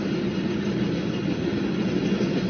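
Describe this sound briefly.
Freight train rolling past.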